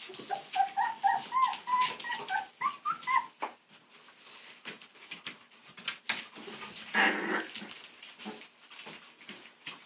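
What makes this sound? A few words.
puppy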